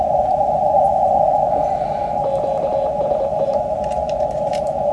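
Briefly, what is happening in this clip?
Receiver band noise from a QRP Labs QMX+ shortwave transceiver on the 17 m band: a steady hiss squeezed by the narrow CW filter into a mid-pitched rushing tone.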